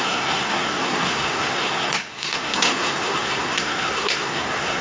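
A steady hiss, then about two seconds in a run of sharp, irregular clicks and taps: a few close together, then more spaced out.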